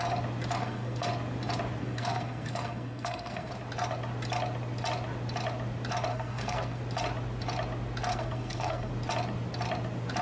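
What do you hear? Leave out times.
Homemade magnet motor running.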